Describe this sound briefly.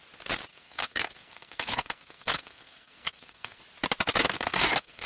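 Steel shop-press frame parts and bolts clanking and rattling during assembly, with bursts of a cordless drill/driver running the bolts in. The clatter comes in several short loud bunches with quieter gaps between.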